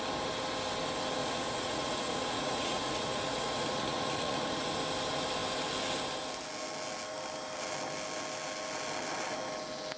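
TIG welding arc on steel: a steady hiss with a thin steady whine running through it. The hiss eases a little about two-thirds of the way in and drops again near the end.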